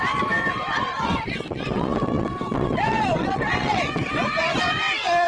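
Many voices calling and shouting over one another on the sidelines of a youth soccer game, with long, high drawn-out calls mixed in and no clear words.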